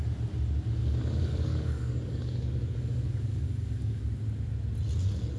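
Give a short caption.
Cars and trucks rumbling past in slow, crowded traffic.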